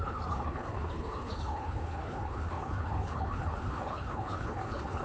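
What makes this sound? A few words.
siren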